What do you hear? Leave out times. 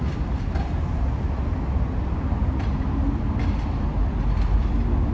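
Train rolling slowly through a station yard, pushed or pulled by a ChME3 diesel shunter.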